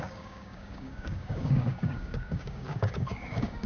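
An 11-week-old Labrador puppy's paws thudding on obstacles as it scrambles over a tarp-covered agility course: irregular soft thumps, heaviest in the middle, with a few sharp knocks.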